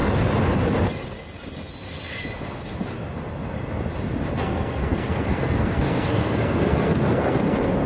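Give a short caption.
Intermodal freight cars rolling past: a steady rumble and clatter of steel wheels over the rails.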